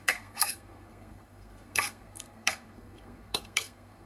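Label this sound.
cutlery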